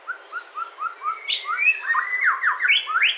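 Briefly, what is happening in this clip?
White-rumped shama (Sumatran murai batu) singing: loud phrases of rapid repeated notes and fast trills mixed with sharp high notes, broken by short pauses.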